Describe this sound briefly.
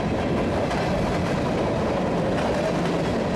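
Mixed freight train of boxcars, centerbeam flatcars and tank cars rolling past at close range: a steady, loud rumble of steel wheels on rail with a clickety-clack over the rail joints.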